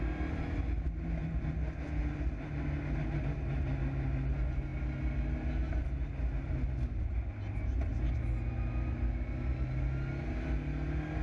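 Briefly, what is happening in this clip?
Lancia Delta Integrale Group A rally car's turbocharged four-cylinder engine heard onboard, pulling hard at high revs on a special stage.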